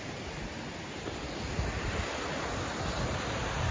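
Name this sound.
stream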